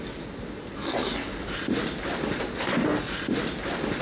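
A loud slurp of hot tea off a spoon about a second in, followed by short spluttering gasps and breaths, with a sharp tap near the middle.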